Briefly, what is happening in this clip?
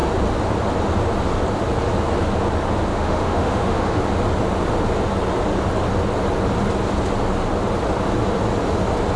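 Mitsubishi Fuso heavy truck driving at a steady speed: a steady low engine drone under an even hiss of tyre and road noise on a wet road.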